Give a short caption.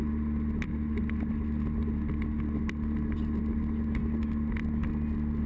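Jet boat with a 240 Sport Jet drive running steadily under way at speed, its engine holding a constant pitch over the rush of water.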